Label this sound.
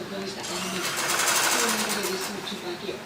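sewing machine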